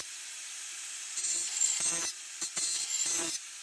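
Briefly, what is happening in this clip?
Power grinder running steadily and grinding a metal pipe in repeated short passes, each contact bringing a burst of harsh high grinding noise.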